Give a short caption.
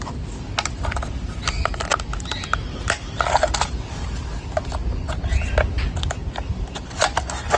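Plastic toy wheels being pressed and snapped onto a toy train engine's chassis.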